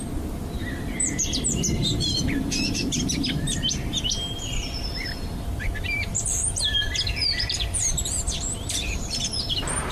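Wild birds chirping and calling, many short high notes overlapping, over a low rumble of outdoor background noise; it all stops abruptly near the end.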